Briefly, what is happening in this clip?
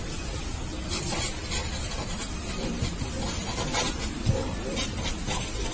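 Pink felt-tip marker writing on paper: a run of faint, short pen strokes as a heading is written out.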